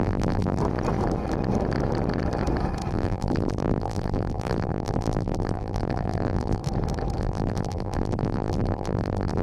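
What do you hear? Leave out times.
Mountain bike riding over loose, rocky gravel, heard through a camera mounted on the bike: continuous tyre rolling noise with constant rattling and knocking of the bike and mount.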